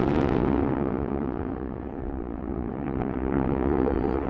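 Explosive demolition of a 453-metre motorway viaduct: a loud, sustained rumble of the blast and the bridge deck crashing down into the valley. Sharp crackling reports come at the very start, and the rumble swells again about three seconds in.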